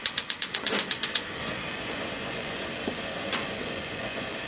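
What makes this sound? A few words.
gas stove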